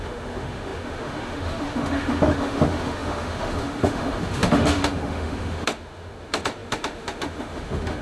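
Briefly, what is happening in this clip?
Traction elevator heard from inside the car: a series of clunks and knocks.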